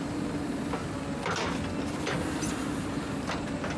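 JCB 3DX backhoe loader's diesel engine running steadily while the backhoe arm swings and works. A loud, sharp knock comes about one and a half seconds in, with a lighter knock just after.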